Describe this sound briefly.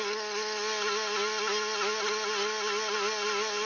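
Toro walk-behind stump grinder's small gasoline engine running at full throttle with a steady, wavering buzz while its toothed cutting wheel grinds into a stump.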